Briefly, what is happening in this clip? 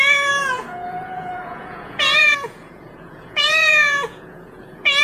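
Domestic cat meowing over and over, calling to other cats.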